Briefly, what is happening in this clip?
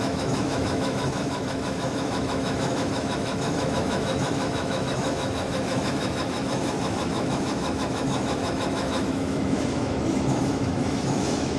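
Sausage-making machine running steadily with a constant motor hum as it pushes out sausage meat.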